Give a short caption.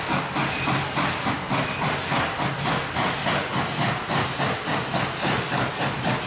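Central Railroad of New Jersey 0-6-0 steam locomotive No. 113 working, its exhaust chuffing in a quick, even rhythm over a constant hiss of steam.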